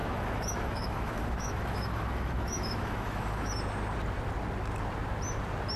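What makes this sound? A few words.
otter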